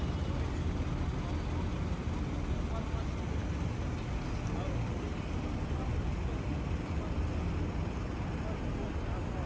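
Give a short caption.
Busy city street: steady traffic rumble with people talking nearby.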